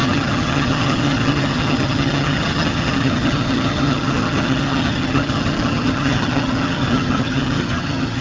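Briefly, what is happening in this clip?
ATV engine running steadily at low speed, an even hum from the machine carrying the camera.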